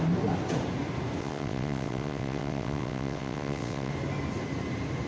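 Metro train running, heard from inside the carriage as a steady, even rumble with a faint high hum.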